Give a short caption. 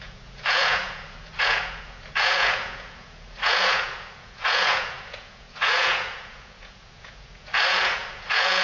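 The two small motors of a model boat's twin-motor drive spinning its propellers in air, switched on in about ten short bursts.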